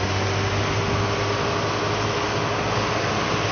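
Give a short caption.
John Deere 7800 tractor's six-cylinder turbo diesel pulling a field cultivator through heavy tilled soil, running steadily under load with a deep drone.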